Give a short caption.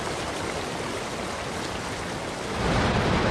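Rushing whitewater of the Potomac River rapids, a steady noise of churning water. It fades a little.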